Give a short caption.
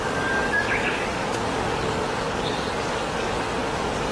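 Outdoor ambience.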